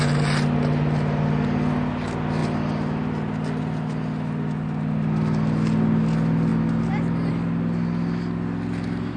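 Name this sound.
vehicle engine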